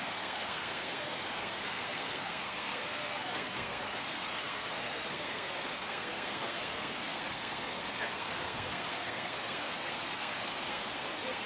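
Waterfall pouring over a rock ledge close by: a loud, steady, unbroken rush of falling water.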